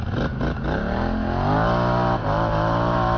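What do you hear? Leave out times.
Motorcycle engine revving up.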